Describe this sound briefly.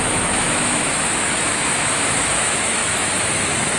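Large outdoor fountain, its water jets splashing and pouring steadily into the basin as a loud, even rush.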